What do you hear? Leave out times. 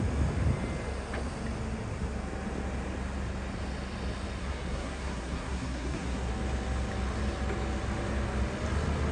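Heavy diesel earthmoving machinery running, a continuous low engine rumble.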